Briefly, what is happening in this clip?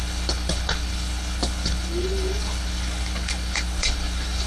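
Scattered faint clicks and taps over a steady low electrical hum.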